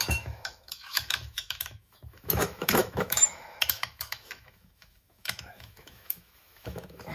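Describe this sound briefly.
Irregular clicks, clinks and rattles of a T-handle driver and small metal and plastic parts as an aftermarket Husqvarna 372XP chainsaw is taken apart by hand, coming in several short flurries.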